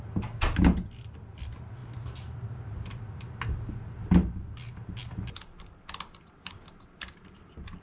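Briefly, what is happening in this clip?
Irregular small metal clicks and taps of a screwdriver and loose parts being worked in an old Craftsman chainsaw's carburetor compartment.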